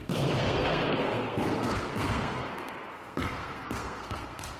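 A volleyball is slapped hard by the hand on a jump serve, a loud smack that echoes around the gym hall. Several smaller thuds follow as the ball lands and bounces.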